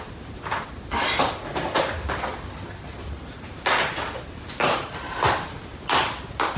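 Scattered knocks, clicks and rustles of household things being handled, as in packing for a move. The sharpest knock comes near the end.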